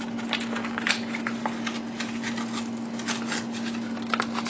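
Plastic blister of a Hot Wheels package crackling and tearing as it is pried open from its cardboard backing card, a quick, irregular run of small clicks and crinkles.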